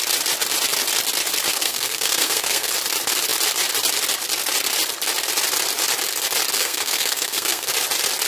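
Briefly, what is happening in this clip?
Gold Eruption firework fountain spraying sparks.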